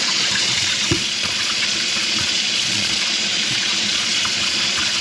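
Water running steadily from a faucet into a kitchen sink, with one light knock about a second in.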